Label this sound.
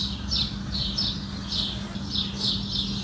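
bird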